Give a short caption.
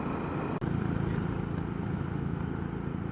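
Steady outdoor noise of wind and surf at the water's edge.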